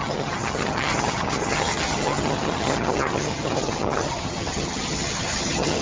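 Rainy city street ambience: a steady hiss of rain and wet traffic, with wind noise on the microphone.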